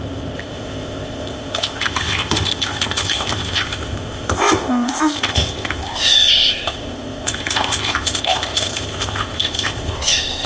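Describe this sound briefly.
A small kitten mewing several times in high, thin cries, some of them wavering in pitch, while it is being bathed.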